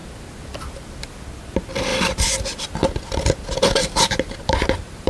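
Molded paper-pulp headphone box insert being handled, scraping and rubbing against the pulp tray, with a run of light taps and clicks starting about one and a half seconds in.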